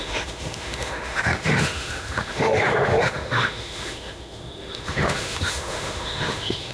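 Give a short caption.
Two German hunting terriers (Jagdterrier) play-fighting.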